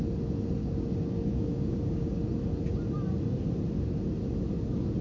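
Jet airliner cabin noise in flight: a steady low roar of engines and rushing air, heard from inside the cabin, with a faint steady hum running through it.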